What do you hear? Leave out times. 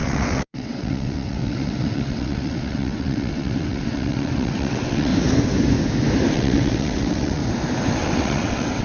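Ocean surf breaking and washing up a sandy beach, a steady rushing wash that swells and eases, with wind buffeting the microphone.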